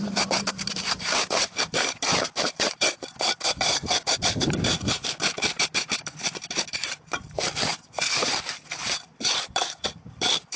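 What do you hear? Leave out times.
Shovel scraping and cutting into soil in a rapid run of gritty strokes.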